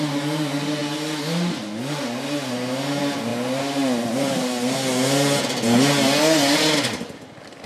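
Enduro motorcycle engine revving up and down in repeated surges as the rider works the throttle off-road, its pitch rising and falling every second or so. The engine sound falls away sharply about six and a half seconds in.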